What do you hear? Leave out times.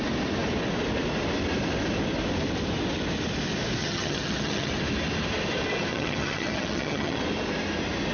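Freight train passing close, its tank cars and covered hoppers rolling by with a steady, loud rumble of steel wheels on rail and a recurring clatter as the wheels cross rail joints.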